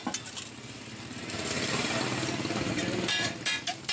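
Beaten egg poured onto a hot flat metal griddle, sizzling as it spreads. Sharp metallic clinks of a steel spatula and mug against the griddle come near the start and twice about three and a half seconds in.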